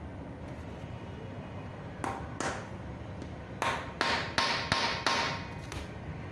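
Sharp taps on a high-heeled shoe during heel-tip replacement, with a faint metallic ring: two taps a little after two seconds in, then five more in quick succession about a second later.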